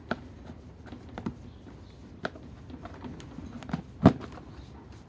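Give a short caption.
Irregular light clicks and taps.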